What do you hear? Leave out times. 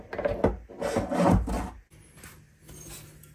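Rubbing, scraping and quick clicks of a BMW S38 oil pump's rotor being pushed and turned into its casing by hand.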